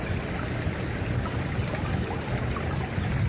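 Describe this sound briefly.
Shallow rocky creek flowing steadily over stones and riffles, a constant babbling rush of water.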